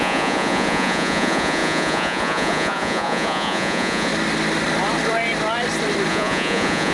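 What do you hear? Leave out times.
Homemade impact rice huller running steadily: its motor-driven impeller gives a loud hum of many steady tones.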